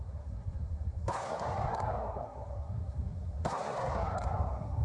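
Two shots from a North American Arms Pug .22 Magnum mini-revolver firing standard .22 Magnum rounds, about two and a half seconds apart, each ringing out for about a second. A faint click follows each shot.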